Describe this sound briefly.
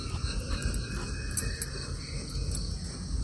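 Steady high chirring of insects.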